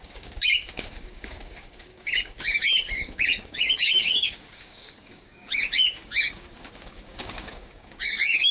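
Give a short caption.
A flock of cockatiels calling in quick bursts of short chirps.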